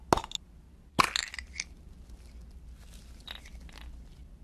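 A hollow chocolate egg shell cracking as it is bitten. Two sharp snaps come first, then a louder break about a second in, followed by quieter crunching.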